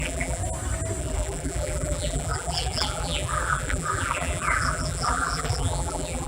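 Crows cawing, about four caws in a row midway through, with small birds chirping now and then.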